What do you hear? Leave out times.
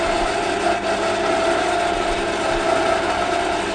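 Electric motor of a rail-mounted boat cart on a marine railway running steadily with a constant whine, hauling the cart and boat along the rails.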